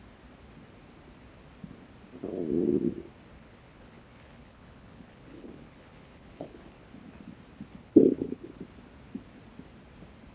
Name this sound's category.
Sound effects > Human sounds and actions